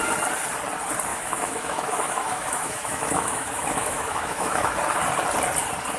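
Steady rushing and splashing of water running over rocks into a pool.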